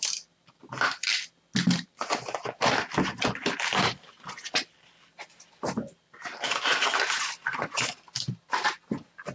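An Upper Deck Synergy hockey card box being opened by hand: its cardboard sleeve and foil-wrapped packs rustle, scrape and tap as the tray of packs is slid out and the packs are set down. A run of short rustles and taps, with longer rustling stretches about two thirds through and near the end.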